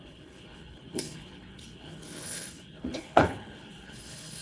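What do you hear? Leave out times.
A person eating close to the microphone: chewing and wet mouth sounds.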